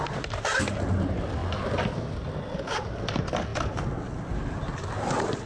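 Skateboard wheels rolling on the concrete of a pool bowl, a steady low rumble, with several sharp clacks of board and wheels striking the concrete.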